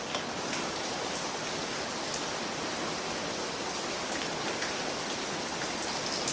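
Steady, even hiss with a few faint light clicks.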